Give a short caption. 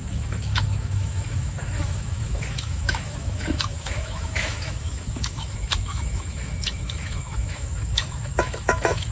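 Someone eating crisp green mango: chewing with scattered short crunches and clicks.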